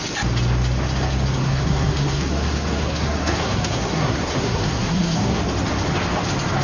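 MIG/MAG gas-shielded welding arcs crackling and hissing over a steady low machine hum; the hum comes in strongly about half a second in.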